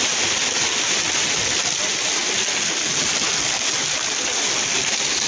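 Small waterfall spilling in drops and thin streams off an overhanging rock ledge, splashing steadily onto stones and a shallow pool.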